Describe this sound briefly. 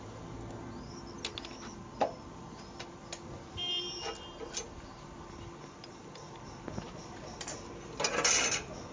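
Metal tools clinking and knocking: locking pliers, a hammer and a heated steel rebar striking and rattling against a steel bench top as the rod is handled and bent.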